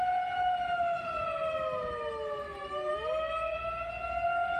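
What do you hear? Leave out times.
Fire engine siren sounding while the truck responds to an emergency.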